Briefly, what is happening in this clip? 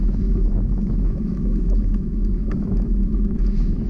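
Steady low rumble of wind buffeting the microphone of a camera riding on a moving bicycle, with a few faint light clicks from the bike.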